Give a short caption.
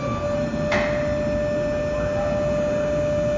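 Electric hydraulic pump motor of a Yale NTA0305B narrow-aisle forklift spinning up with a rising whine.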